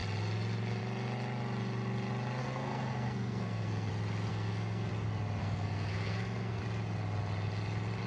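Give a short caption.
Off-road truck engine running and revving, its pitch rising and falling as the throttle is worked.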